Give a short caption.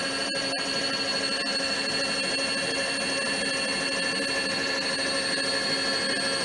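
Milling machine table power feed motor running at a steady whine as it drives the table along.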